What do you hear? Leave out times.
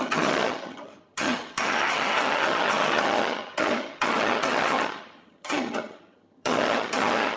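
Hand hammer striking 18-gauge sheet steel held over a steel pipe, bending a repair panel around a corner.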